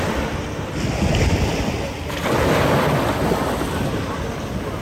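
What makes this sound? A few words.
ocean waves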